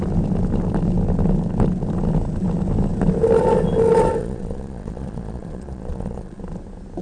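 Car horn giving two short beeps in quick succession about halfway through, over a steady rumble of traffic and road noise.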